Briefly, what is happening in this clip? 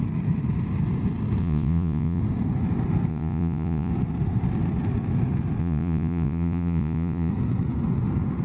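Panavia Tornado's twin RB199 turbofan engines running at high power on the runway before take-off, a loud steady jet roar.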